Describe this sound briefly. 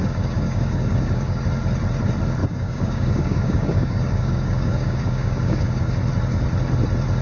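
International 1600 truck's 345 cubic-inch V8 gas engine idling steadily.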